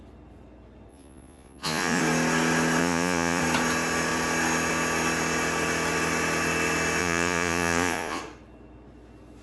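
A small electric motor spins up about one and a half seconds in, runs steadily at one pitch for about six seconds, then winds down, leaving a low background hum.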